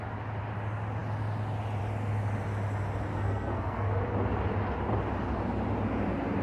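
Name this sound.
engine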